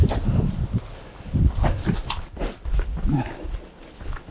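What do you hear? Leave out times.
A trail runner's footsteps on rough, lumpy grass and earth, coming as irregular thumps and rustles, with heavy breathing.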